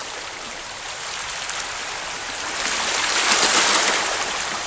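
Small waves lapping and splashing against rocks, a steady wash of water that swells louder a little past halfway.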